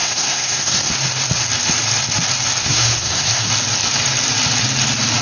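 Marinated chicken in a yogurt spice paste sizzling in hot oil in a pan: a steady frying hiss with a low steady hum underneath.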